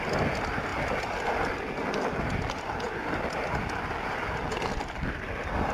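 Electric mountain bike rolling fast over a rocky dirt trail: a steady rush of tyre and wind noise with scattered small clicks and rattles from stones and the bike.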